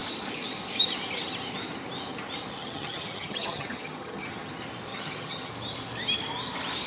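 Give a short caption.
Small birds chirping in quick, short calls.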